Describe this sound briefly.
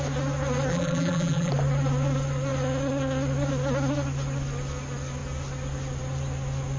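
Honeybees buzzing close past the microphone, the pitch wavering as they come and go.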